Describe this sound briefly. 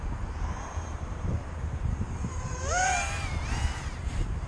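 Micro quadcopter's Racerstar 1306 brushless motors and props whining in flight, the pitch gliding up and down with throttle. Several close pitches sound together, one from each motor.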